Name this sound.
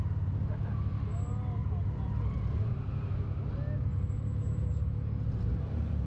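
car engine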